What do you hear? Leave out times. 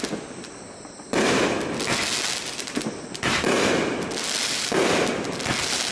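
A 23-shot consumer firework cake firing.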